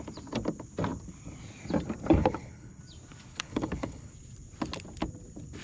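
Irregular knocks, clicks and rustling as a northern snakehead in a rubber-mesh landing net is handled against a plastic fishing kayak while the lure is worked free. The loudest knock comes a little under two and a half seconds in.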